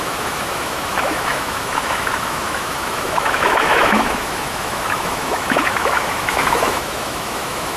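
A hooked trout thrashing and splashing at the surface of shallow water as it is brought to hand, in two bursts about two and a half and five and a half seconds in, with small splashes between.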